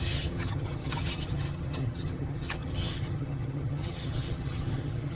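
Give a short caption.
Printed paper photocards being handled, slid and laid on the pages of a paper notebook.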